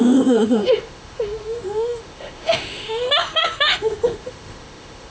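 Young women laughing in short outbursts, with a run of rapid, high-pitched laughs around three seconds in.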